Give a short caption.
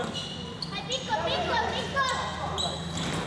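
Basketball being bounced on a wooden indoor court, mixed with players' voices calling out, all echoing in a large hall.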